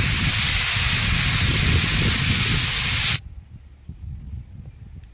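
Water poured into a hot iron pan of frying masala, hissing and sizzling loudly with steam. The sizzle starts just after the beginning and cuts off abruptly about three seconds in, leaving only a faint low background.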